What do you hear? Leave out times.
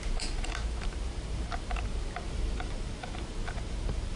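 Scattered small clicks and taps of hand tools on metal as a bracket nut is tightened with a nut driver while a hex key holds the bolt.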